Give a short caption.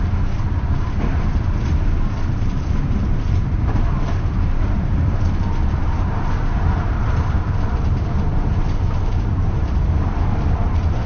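AVG Stadtbahn tram-train running steadily along the track at speed, a loud, even rumble of wheels on rail heard from inside the driver's cab.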